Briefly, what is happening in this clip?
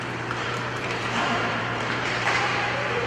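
Inline hockey play in a rink: scattered sharp clicks and clacks of sticks, puck and skate wheels over a steady hiss of room noise and a low steady hum.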